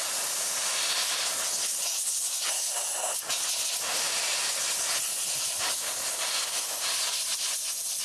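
Compressed-air blow gun hissing steadily, blowing rinse water out of a car air-conditioner's blower motor and housing to dry them after washing.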